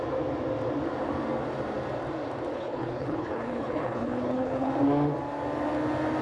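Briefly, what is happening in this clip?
Inside a car: steady engine and road noise, with the engine's pitch rising and dropping back several times as it accelerates and shifts up through the gears.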